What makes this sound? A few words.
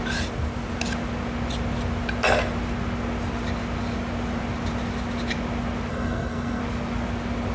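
putty knife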